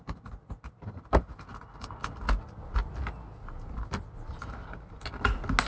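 Irregular light metallic clicks and ticks, a few a second, from pliers working a small metal spring out of a plastic MagSafe charger housing.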